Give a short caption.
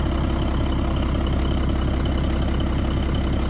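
Diesel engine of a 1979 Peterbilt semi truck running with a steady low drone, its pitch unchanging.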